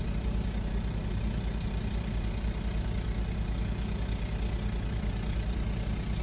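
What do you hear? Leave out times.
Volvo excavator's diesel engine running steadily, with no breaks or changes in level.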